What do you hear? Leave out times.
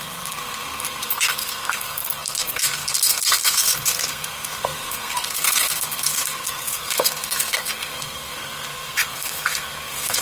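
Light handling noises.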